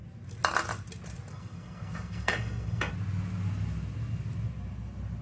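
A few sharp clinks of kitchen utensils against a steel pot, over a low steady hum.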